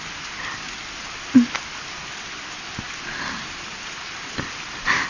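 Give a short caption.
Steady rain falling.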